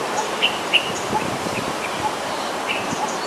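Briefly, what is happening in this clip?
Outdoor ambience.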